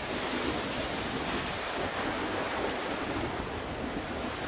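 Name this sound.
sea waves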